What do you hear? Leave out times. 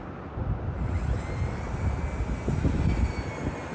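Heavy construction machinery running at a work site.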